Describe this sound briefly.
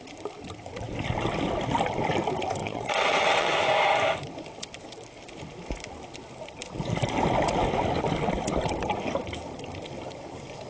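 Scuba diver breathing through a regulator underwater. Each inhalation through the demand valve is a short hiss with a ringing tone, and it alternates with a longer bubbling rumble of exhaled air, over and over at a slow, even breathing pace.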